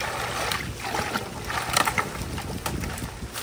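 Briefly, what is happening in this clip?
Floodwater running out of a culvert outlet while a long-handled rake is dragged through the sticks and brush snagged on a fence there, giving irregular scrapes, snaps and splashes over the steady water.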